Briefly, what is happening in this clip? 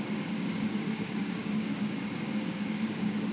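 Steady cabin hum inside a Boeing 777-300ER while it taxis, its GE90-115B engines at idle.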